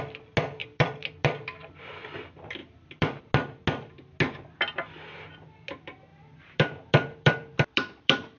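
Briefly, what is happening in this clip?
Hammer striking a punch on a steel tie rod end clamped in a bench vise.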